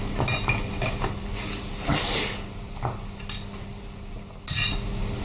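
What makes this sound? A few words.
ratchet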